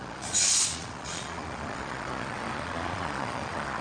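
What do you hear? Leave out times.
Tourist trolley bus idling with a steady low rumble.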